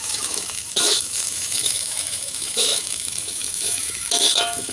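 Small shrimp frying in a little oil in an iron kadai, a steady sizzle, with a metal slotted spatula scraping and clanking against the pan about a second in and again near the end.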